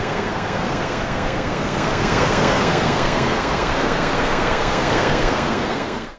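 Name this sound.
ocean waves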